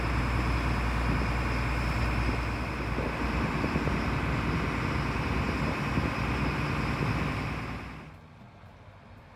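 A boat's engine running steadily and loudly with a deep rumble, dropping away to a much quieter level about seven and a half seconds in.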